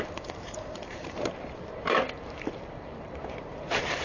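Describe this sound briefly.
Metal skewers turned over a charcoal grill, with scattered light clicks and crackles over a steady low hiss.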